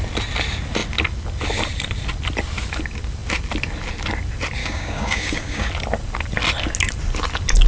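Close-miked chewing of a mouthful of a beef bowl, lips closed, with faint wet mouth clicks. Near the end a metal fork digs into the fibre bowl with a low knock and a few clicks, the loudest moment.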